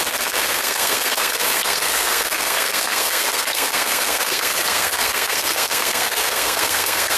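Steady rain falling: a dense, even hiss with scattered sharper drop hits.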